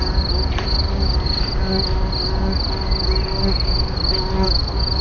path of seasons, Piramida, Maribor - morning tuning
early solstice morning ambience with crickets, fly, distant traffic, birds, dew on high grass ...